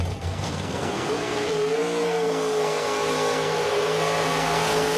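Drag car's engine rumbling low, then revving up about a second in and held at high revs during a burnout, with the spinning rear tyres hissing under it.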